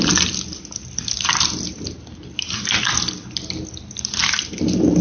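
Wet squelching of raw chicken pieces being stirred with a spoon through a thick yogurt-and-spice marinade in a plastic bowl, in faint, irregular strokes.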